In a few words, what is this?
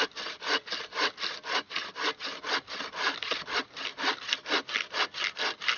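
hand saw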